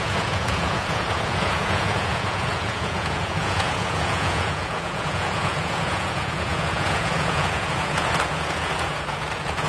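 A long string of Chinese firecrackers going off: a continuous, dense crackle of rapid pops that merge into one steady din and die down near the end.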